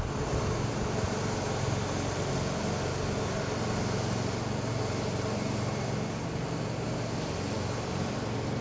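Steady rumble of road traffic with an engine hum underneath, easing slightly near the end, and one short click about eight and a half seconds in.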